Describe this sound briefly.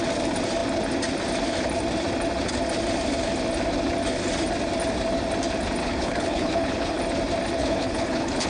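A New Holland tractor's diesel engine running steadily at a construction site machine.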